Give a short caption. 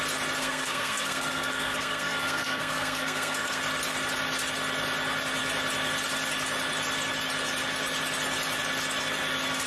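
Disc milling cutter on a CNC milling machine face-milling a C45 steel block: a steady, loud machining sound of spindle whine and cutting noise with several held tones.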